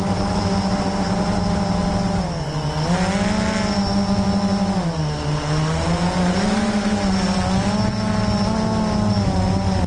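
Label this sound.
aircraft motor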